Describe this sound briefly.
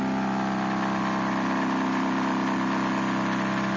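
Powertrac 437 tractor's diesel engine running loud and steady, heard from on the tractor as it tows a water tank.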